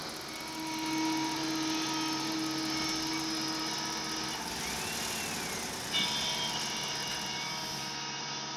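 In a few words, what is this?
engine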